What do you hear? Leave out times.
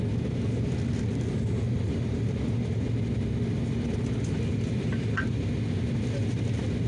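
Steady, deep drone of a jet airliner's engines and airflow heard inside the passenger cabin during the climb after takeoff, even in level throughout.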